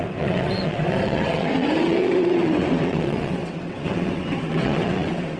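Off-road 4x4's engine revving hard under load as it climbs a steep dirt hill, its pitch rising and then falling about two seconds in.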